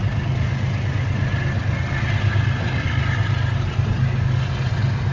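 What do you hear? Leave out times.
Amtrak P32AC-DM diesel locomotive engine running with a deep, steady rumble that slowly fades.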